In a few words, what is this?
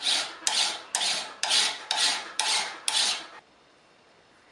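metal file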